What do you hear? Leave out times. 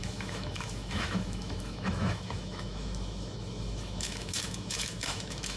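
Plastic spoon scooping a thick fish and coconut-milk curry mixture and scraping and tapping it into aluminium-foil cups, with the foil crinkling: irregular light clicks and scrapes over a faint steady low hum.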